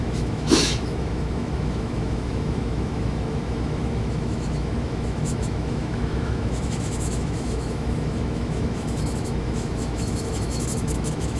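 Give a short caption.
Felt-tip gun blue touch-up pen rubbing and scratching faintly along the worn edges of a Kel-Tec P3AT steel pistol slide, touching up the bluing, over a steady low hum.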